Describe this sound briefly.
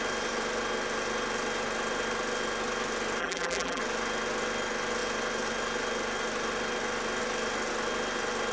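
A steady, unchanging mechanical hum over hiss, with several constant tones and no rhythm or separate strokes.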